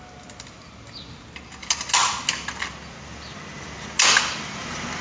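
Handheld price-labelling gun clicking as it is worked with a new label roll fitted: a quick cluster of plastic clicks about two seconds in, then one sharp click about four seconds in. The labels are not feeding properly.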